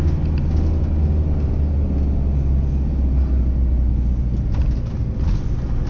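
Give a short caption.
Motorhome engine idling while stopped.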